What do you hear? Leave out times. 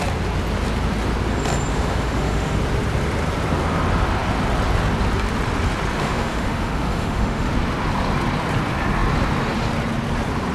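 Steady urban traffic noise.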